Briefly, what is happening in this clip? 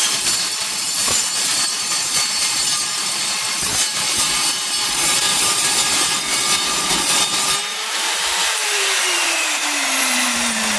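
Evolution R210SMS sliding mitre saw with its 210 mm tungsten-carbide-tipped multi-material blade starting up and cutting through a steel tube.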